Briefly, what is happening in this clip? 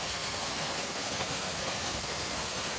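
Water pouring down a waterfall cut into the stone, a steady, even rushing with no break.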